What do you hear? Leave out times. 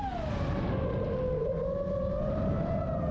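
iFlight Chimera7 Pro quadcopter's motors whining at a steady pitch over a rushing noise.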